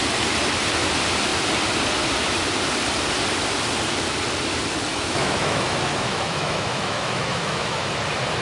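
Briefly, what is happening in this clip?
Steady rushing noise of a river breaking up in spring, with broken ice floes and meltwater moving downstream.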